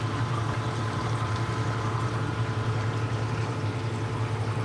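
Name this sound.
aquarium sump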